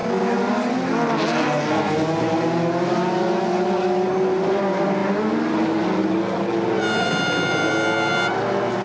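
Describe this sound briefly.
Several racing car engines revving and passing on a wet track, their notes rising and falling as they change speed.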